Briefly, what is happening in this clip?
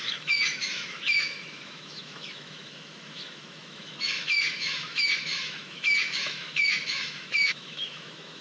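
Wild birds calling.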